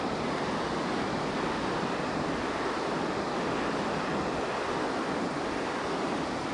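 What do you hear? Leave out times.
Pacific Ocean surf breaking on the beach, heard as a steady, unbroken wash of waves with no separate crashes standing out.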